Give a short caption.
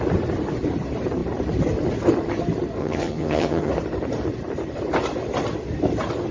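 A passing express train's LHB passenger coaches rumble steadily by on the adjacent track.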